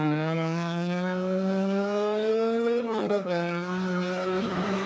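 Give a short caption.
Rally-prepared small hatchback race cars, a Renault Clio Mk1 among them, driven flat out through hairpin bends. The engines rev hard, the pitch climbing through each gear and dropping at each shift or lift, over and over.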